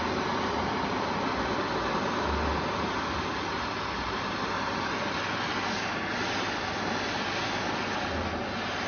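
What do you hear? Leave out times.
Hand-held MAP gas torch burning with a steady rushing hiss as its flame heats a lower control arm bush housing, to break the glue seal so the bush presses out more easily.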